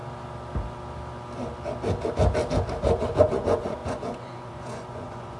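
A knife sawing through a green orange, a run of quick back-and-forth rasping strokes lasting about three seconds, after a small knock about half a second in.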